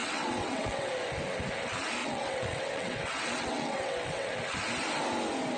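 Hino FM 260 JD truck's diesel engine being revved again and again, each throttle blip falling back in pitch, about once every second and a half.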